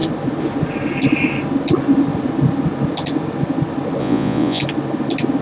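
A handful of faint computer mouse clicks, some in quick pairs, spaced unevenly over near-quiet room tone.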